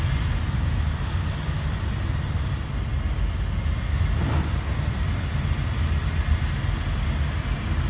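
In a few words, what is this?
rumble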